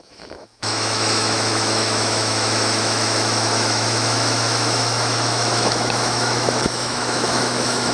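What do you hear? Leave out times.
Outboard motor running at speed with a steady hum as the boat runs through choppy water, with wind on the microphone.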